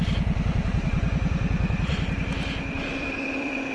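ATV engine running at low revs, its rapid firing pulses plain, with a faint steady whine above them. It eases off about three seconds in and picks up again just at the end.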